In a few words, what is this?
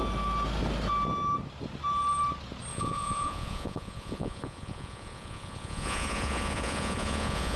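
dump truck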